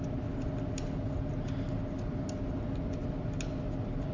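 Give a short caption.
A steady machine hum holding two or three fixed pitches.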